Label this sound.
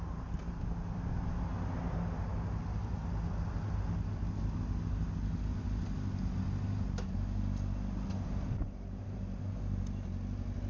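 motorcycle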